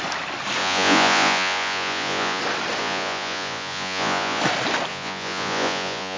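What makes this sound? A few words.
ocean waves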